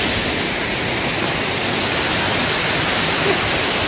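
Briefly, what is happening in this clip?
Dingmans Falls rushing: a steady, unbroken roar of water pouring over rock, close to the microphone.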